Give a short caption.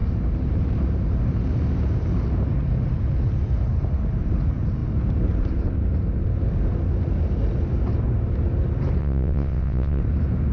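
A continuous stream of motorcycles riding past, engines running in a heavy, steady rumble.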